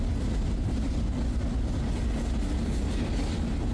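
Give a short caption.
Freight train cars (tank cars and boxcars) rolling past at close range: a steady, heavy rumble of steel wheels on rail, broken by many sharp clicks and clacks as the wheels cross rail joints.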